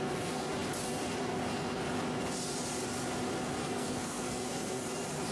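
Conveyor line machinery running steadily: a constant mechanical din with several steady humming tones and a hiss over it.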